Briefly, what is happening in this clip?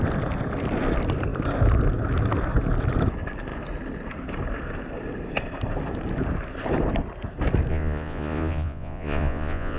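Mountain bike riding down a wet, rough trail, heard from an on-bike action camera: wind buffeting the microphone over the rumble of tyres on mud and rock. The frame and suspension give frequent knocks and clatters over bumps.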